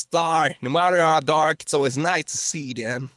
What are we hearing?
Speech > Solo speech
Surfer dude - A true friend is like a star 1
Subject : Recording my friend going by OMAT in his van, for a Surfer like voice pack. Date YMD : 2025 August 06 Location : At Vue de tout albi in a van, Albi 81000 Tarn Occitanie France. Shure SM57 with a A2WS windshield. Weather : Sunny and hot, a little windy. Processing : Trimmed, some gain adjustment, tried not to mess too much with it recording to recording. Done inn Audacity. Some fade in/out if a oneshot. Notes : Tips : Script : A true friend is like a star, no matter how dark it gets out there, they're always there and always nice to see them.
philosophical-bro, August, 2025, Cardioid, In-vehicle, 20s, Dude, English-language, France, mid-20s, Tascam, VA, Mono, Voice-acting, RAW, FR-AV2, SM57, Adult, Surfer, A2WS, Male, Single-mic-mono